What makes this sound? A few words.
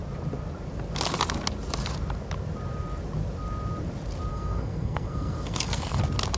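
plastic bag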